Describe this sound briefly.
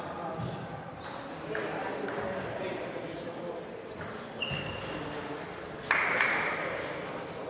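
Table tennis balls clicking on tables and bats from several tables across a sports hall, over a murmur of voices.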